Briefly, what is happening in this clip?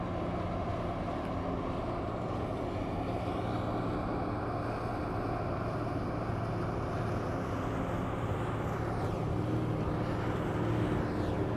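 Steady engine drone from vessels under way, a departing crude oil tanker and a small motorboat.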